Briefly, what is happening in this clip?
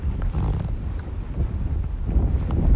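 Wind on the microphone: a steady low rumble.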